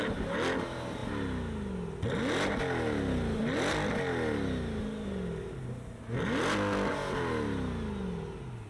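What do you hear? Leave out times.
C8 Corvette's V8 free-revved while parked: about ten sharp rises in engine pitch, each dropping back, in quick clusters of two or three.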